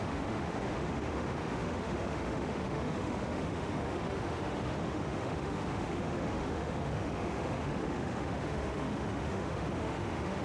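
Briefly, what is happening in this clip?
Steady, even rush of ocean surf, with no single wave crash standing out above it.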